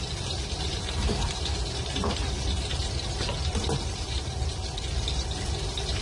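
Pork slices frying in hot oil, a steady sizzle, with a few knife taps on a plastic cutting board as a red onion is sliced.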